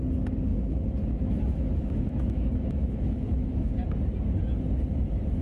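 Airbus A320 cabin noise by the wing on final approach: a loud, steady low rumble of engines and airflow with a steady hum over it.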